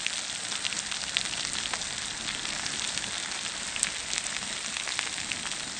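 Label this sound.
sizzling meat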